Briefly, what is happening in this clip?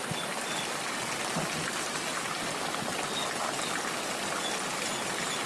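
Steady rain falling.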